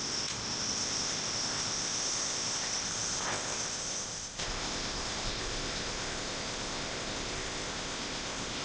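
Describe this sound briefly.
Steady rushing of a river over rocks, an even, unbroken noise.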